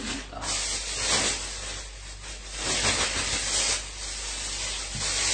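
Leafy siling labuyo (bird's-eye chili) stems rustling and crackling as they are handled and their leaves and fruits stripped off, in uneven surges. A low, steady hum runs underneath.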